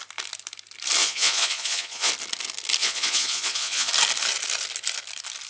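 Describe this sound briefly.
Thin clear plastic bag crinkling as hands pull it open and work the pen out.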